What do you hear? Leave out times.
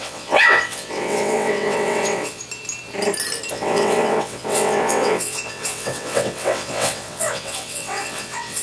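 Coton de Tulear puppies, about three and a half weeks old, growling as they play-fight.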